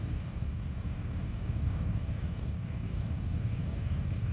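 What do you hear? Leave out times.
Motorcycle engines running steadily at low parade speed, a continuous low rumble from the touring bike carrying the camera and the bikes around it, with wind rushing over the microphone.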